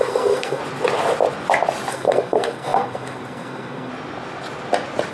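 Handling noises from a model jet's drag chute and its tube: a string of short rustles, clicks and brief squeaks, then two sharp clicks near the end.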